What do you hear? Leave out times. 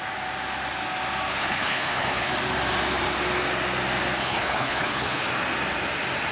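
Trucks and motorbikes climbing a steep hill past the roadside, with diesel truck engines pulling under load and tyre noise on the asphalt.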